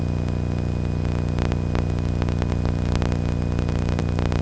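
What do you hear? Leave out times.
Steady electrical hum with many overtones under a constant hiss, with scattered crackling clicks: background noise on a soundtrack that carries no recorded game sound.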